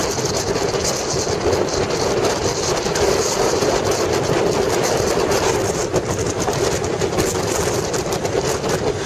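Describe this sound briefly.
Motorcycle riding at road speed: the engine runs steadily under a constant rush of wind and road noise, with no change in pace.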